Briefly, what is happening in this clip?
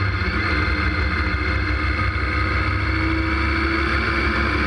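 Motorcycle engine running under way.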